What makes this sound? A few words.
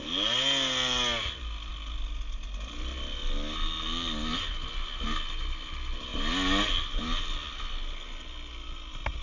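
dirt bike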